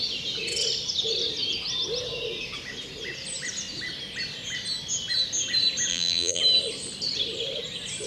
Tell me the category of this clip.
Soundscapes > Nature